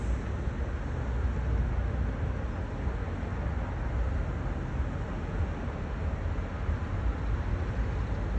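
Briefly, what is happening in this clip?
Street traffic: a steady rumble of cars and trucks moving along a multi-lane boulevard.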